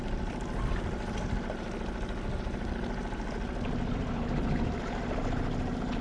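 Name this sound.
boat motor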